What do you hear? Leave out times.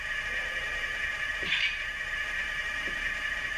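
Sound decoder in an HO-scale Athearn GP38 model diesel locomotive playing its engine idle through a small, bass-poor test speaker: a steady, tinny hum. A few sharp clicks and two short brighter bursts break through it.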